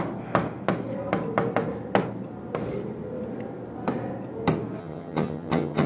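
Pen writing by hand on a smart-board screen: faint, irregular taps and scratches, roughly two a second, with a short pause a little after the middle.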